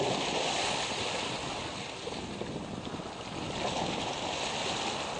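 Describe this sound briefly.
Small sea waves washing onto the shore.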